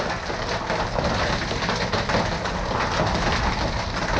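Wind-driven hail and rain pelting down in a dense, steady patter of small impacts, with heavy wind buffeting the microphone.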